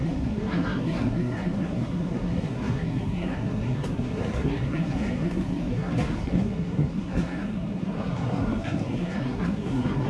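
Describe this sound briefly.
Interior of a Metro-North Comet V commuter coach rolling along: a steady, dense low rumble of the moving car with scattered clicks and knocks from the running gear.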